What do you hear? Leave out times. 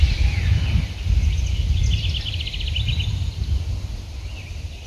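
Low, uneven rumble of wind on the microphone, with small birds singing over it from the marsh.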